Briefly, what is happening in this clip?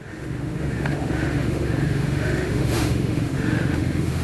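A motor vehicle passing close by on the road.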